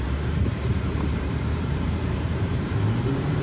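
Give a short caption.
Car engine and road noise heard from inside the cabin of a moving Hyundai car: a steady low drone.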